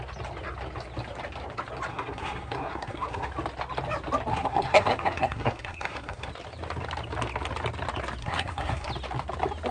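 A flock of chickens clucking and murmuring as they crowd the feed troughs, with scattered short taps. It is busiest and loudest about five seconds in.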